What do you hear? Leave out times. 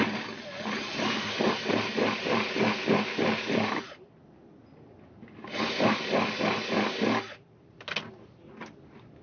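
Power drill boring an exit hole through a white plastic bucket.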